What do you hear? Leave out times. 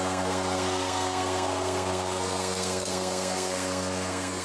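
ECHO 58-volt cordless lawn mower, its brushless motor and blade running with a steady hum while cutting grass.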